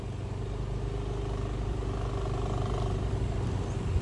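Motor scooter engine running steadily while riding over a rough dirt road, with a low rumble from the ride and a single thump a little past three and a half seconds in.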